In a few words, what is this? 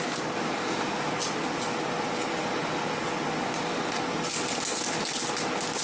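card pack wrapper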